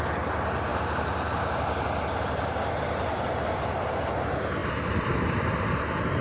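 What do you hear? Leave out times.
Tractor-driven chickpea thresher running steadily as chickpea plants are fed into it, a dense, continuous mechanical din with the tractor engine underneath.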